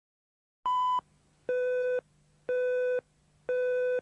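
Countdown beeps of a Russian TV tape-leader slate: one short higher beep about a second in, then three longer, lower beeps, one a second. A faint low hum runs between the beeps.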